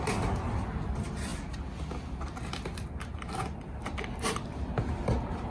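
Utility knife slicing packing tape on a cardboard box, with scattered scratches, clicks and taps of hands on the cardboard.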